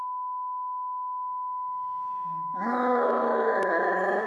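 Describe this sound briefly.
A steady 1 kHz test tone.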